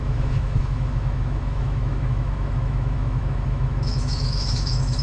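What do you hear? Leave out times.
A steady low mechanical hum runs throughout.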